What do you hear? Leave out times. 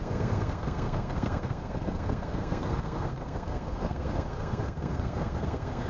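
Motorcycle running on the road, with wind and road noise over the microphone.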